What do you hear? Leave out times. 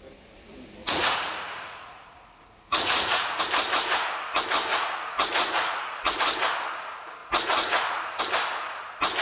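AR-9 pistol (9mm AR) with a muzzle brake firing: one shot.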